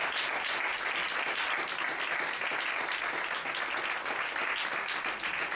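Audience applauding: many hands clapping in a dense, steady patter at the close of a talk.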